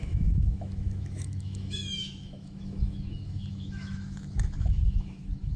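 A bird calling twice, about half a second each time and four seconds apart, over a steady low hum, with a couple of low thumps.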